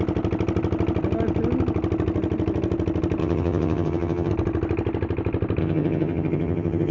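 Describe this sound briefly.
A boat's engine running steadily at a constant speed, a loud, even hum that holds one pitch throughout.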